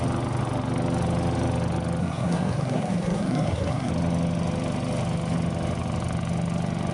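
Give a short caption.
John Deere Hydro 165 riding lawn mower running steadily as it drives and mows across grass, its engine note even throughout.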